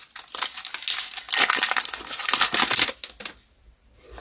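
Plastic wrapper of a trading-card pack being torn open and crinkled by hand, in crackly bursts for about three seconds, then only a faint rustle.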